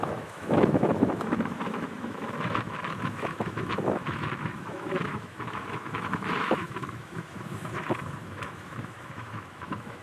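Rain and gusting wind on the microphone: a noisy hiss that surges and eases irregularly.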